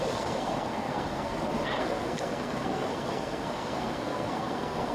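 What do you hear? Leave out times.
Shallow stream water running and gurgling steadily over stones around a wading angler's legs.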